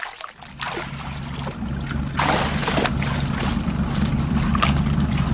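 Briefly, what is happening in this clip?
Water splashing and sloshing around swimmers.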